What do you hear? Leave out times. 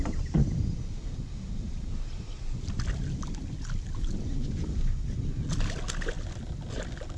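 A hooked bass splashing at the surface beside a kayak as it is reeled in.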